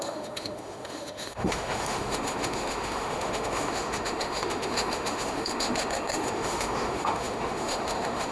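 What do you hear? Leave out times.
Homemade metal garden-tool blades cut from an old frying pan scraping and chopping through dry, stony soil.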